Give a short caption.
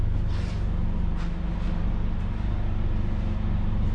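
Bus engine idling, heard as a steady low drone inside the passenger cabin, with a few light knocks.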